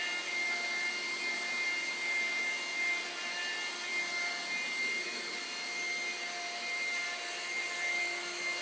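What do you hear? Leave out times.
Vacuum cleaner running steadily with a high whine while its nozzle is drawn over a dog's coat; the lower note shifts now and then.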